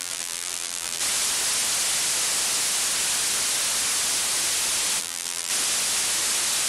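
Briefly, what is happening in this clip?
Loud, even static hiss that never changes, covering every other sound; no ball bounces or voices come through.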